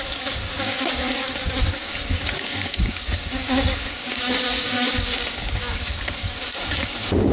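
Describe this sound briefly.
Flying insects buzzing steadily close by, over a low rumble of wind on the microphone.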